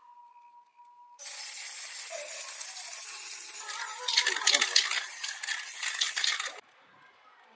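Aerosol spray-paint can hissing in a long spray onto metal scooter fork tubes, starting about one and a half seconds in and cutting off suddenly about five seconds later, sputtering unevenly in its second half.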